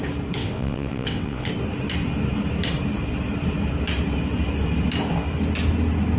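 Sharp, irregular clicks, about eight in all, unevenly spaced, over a steady low hum.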